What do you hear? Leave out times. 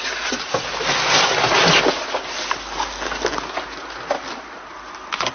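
Handling noises from getting into a Kubota MZ755 tractor cab and putting the key in the ignition: rustling and knocks, a few sharp clicks.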